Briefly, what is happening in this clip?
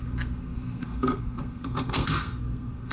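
Hand tools clicking and tapping on metal as an Allen wrench and a flat screwdriver tighten a screw and barrel fastener: scattered sharp clicks.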